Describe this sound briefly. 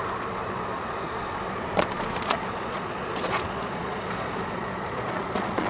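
Honeybees buzzing around an opened hive, a steady hum, with a few light knocks of the wooden hive boxes being set in place.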